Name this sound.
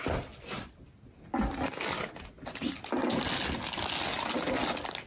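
plastic wrap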